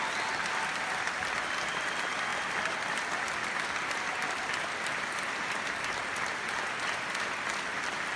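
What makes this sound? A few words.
audience applause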